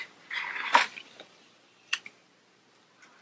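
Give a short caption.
Paper planner pages and sticker sheets being handled.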